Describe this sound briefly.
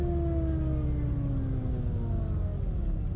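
Chevette engine with an AMR500 supercharger accelerating hard.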